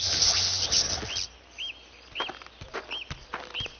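A loud hissing rush of noise for about the first second and a half, then a bird's short chirps repeating roughly every half second over quiet outdoor ambience, with scattered light clicks.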